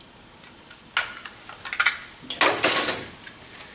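Steel gangable old-work electrical box and screwdriver clinking as the box's screw is backed out and its side plate taken off: sharp metal clicks about a second in and near the end, with a short clattering rattle in the middle.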